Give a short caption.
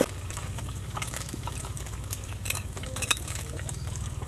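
Eel pieces sizzling in hot frying oil as they are scooped out, with sharp clicks and metal scrapes.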